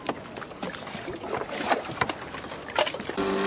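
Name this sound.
outboard motor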